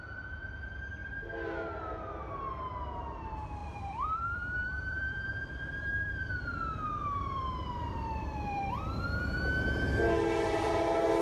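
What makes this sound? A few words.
train horn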